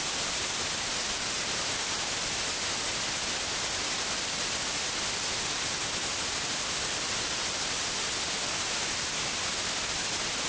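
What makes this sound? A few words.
static noise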